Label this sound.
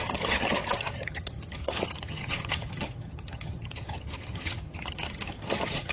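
plastic packaging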